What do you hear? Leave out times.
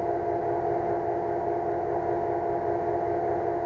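Lochinvar pool heater running and firing: a steady mechanical hum with several steady tones, no change throughout, while the water is heating up.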